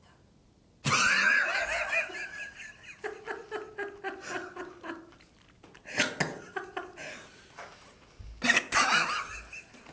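Men laughing hard in uneven bursts, starting suddenly about a second in.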